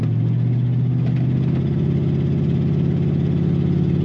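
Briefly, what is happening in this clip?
A 2000 Chevrolet Silverado pickup's engine heard from inside the cab over steady road noise.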